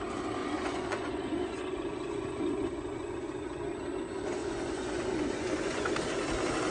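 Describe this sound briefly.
Radio-controlled scale truck and Hitachi Zaxis 360H excavator models running, a steady engine-like hum with some rattle.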